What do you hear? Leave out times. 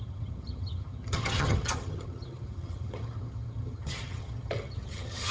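A door being handled.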